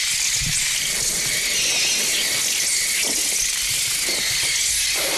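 A swarm of sparrows filling a room on a film soundtrack: a dense, shrill, continuous twittering and chirping.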